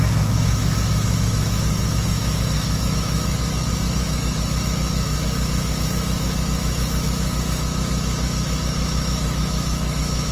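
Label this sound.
motor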